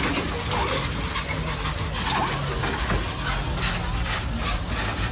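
A motor vehicle engine running steadily close by, low and even, amid street noise with scattered short clicks.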